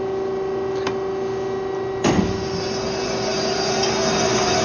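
JMT WL-460DSAR semi-automatic band saw starting its cycle: over the machine's steady hum comes a faint click about a second in, then a sharp clunk just after two seconds. After the clunk the saw's running noise builds slowly.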